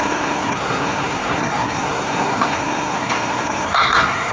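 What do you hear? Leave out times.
KitchenAid stand mixer's motor running steadily on low.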